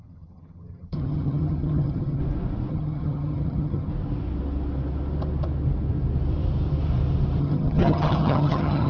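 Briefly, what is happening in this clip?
In-car dashcam sound of a car driving on a wet road: a steady low engine and road rumble with a few light clicks.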